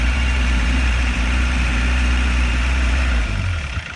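Old Willys-type jeep's engine running steadily and loudly as it works through deep mud, then falling off to a lower, quieter run about three and a half seconds in.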